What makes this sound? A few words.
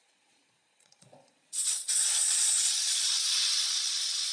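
lighter valve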